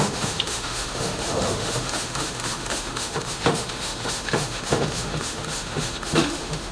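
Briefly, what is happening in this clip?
Cloth rags rubbing and scrubbing on a street sign's face to wipe off graffiti loosened by a remover, with irregular sharp taps and knocks throughout.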